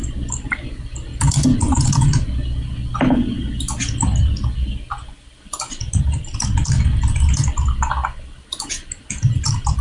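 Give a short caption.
Typing on a computer keyboard: scattered key clicks and short runs of keystrokes, with a low rumble coming and going underneath.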